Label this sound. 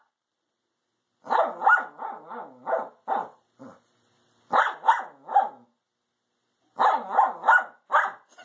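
dog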